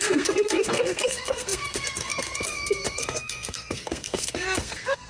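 A white-bellied caique on a laptop keyboard: quick clicks of the keys, with the parrot's speech-like chatter early on and a wavering whistle about one and a half seconds in.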